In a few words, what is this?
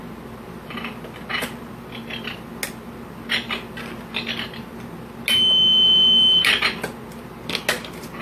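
piezo buzzer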